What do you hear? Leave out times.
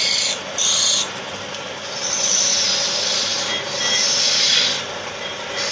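Wood lathe spinning a wooden spindle while a hand-held turning chisel is pressed into it in repeated passes.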